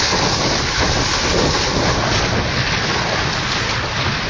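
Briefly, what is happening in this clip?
Strong wind buffeting the camera microphone over the continuous rush and splash of water against a windsurf board moving fast through choppy water, steady with small surges.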